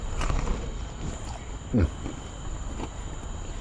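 A person chewing a mouthful of glazed fried croissant pastry close to a clip-on lapel mic, with faint wet crackles, and a short hummed "mm" of enjoyment about two seconds in.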